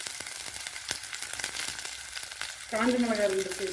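Sliced shallots and garlic cloves frying in oil in an aluminium kadai: a steady sizzle with many small pops and crackles. A person's voice is heard briefly near the end.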